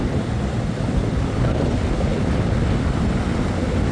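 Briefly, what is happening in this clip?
Strong storm wind buffeting the microphone, a steady low rumble over the wash of rough surf breaking on a sandy beach.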